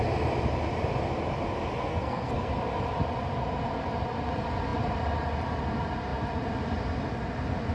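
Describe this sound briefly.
Taiwan Railway EMU800 electric multiple unit pulling away and accelerating: a steady rumble of wheels on the rails.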